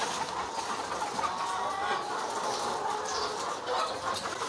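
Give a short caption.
A large flock of caged brown laying hens clucking and calling all at once, a steady, dense chatter of many overlapping voices.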